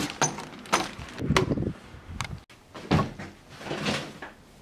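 A string of short knocks, bumps and rustling, like cupboard doors and handling noise, one every half second or so, with an abrupt cut partway through.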